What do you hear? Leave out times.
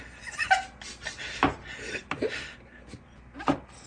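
Cleaver blade knocking on a wooden cutting board as it cuts through king oyster mushrooms.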